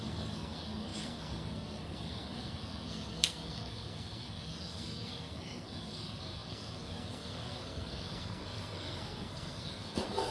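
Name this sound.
ambient noise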